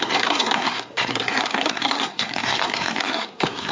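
Computer keyboard keys clattering as a lump of slime cleaning gel is pressed and rubbed down over them to lift dust from between the keys. The clatter comes in stretches with short breaks about every second.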